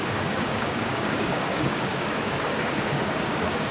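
A brook running beneath a snowy footbridge: a steady, even rush of flowing water.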